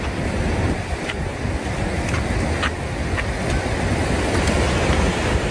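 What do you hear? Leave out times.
Steady roar of white water rushing over granite at the head of Nevada Fall.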